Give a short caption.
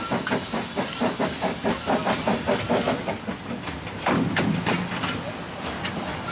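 Narrow-gauge steam locomotive approaching and running past.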